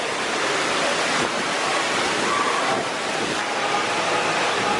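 Steady rushing water from the water-slide flumes and water features, a dense, even hiss with no breaks.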